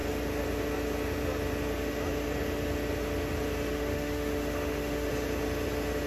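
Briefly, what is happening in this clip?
BMW engine idling steadily at operating temperature, heard from beneath the car by the exhaust, a constant low rumble with a steady hum.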